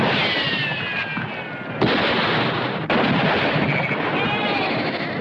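Film-soundtrack gunfire: three sudden shots, the first followed by a falling whine, with sheep bleating from a flock.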